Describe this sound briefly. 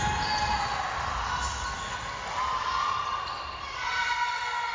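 Indoor volleyball rally in a reverberant gym: the ball is smacked a few times, among sharp impacts and sneaker squeaks on the hardwood floor, while players shout calls to each other.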